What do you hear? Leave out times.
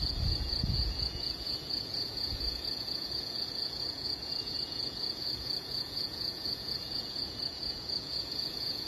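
Steady high-pitched insect trill, pulsing rapidly without a break.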